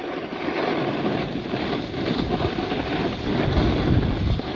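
Wind buffeting the microphone of a camera carried by a moving skier, over the hiss of skis sliding on packed snow; the wind rumble swells about three and a half to four and a half seconds in.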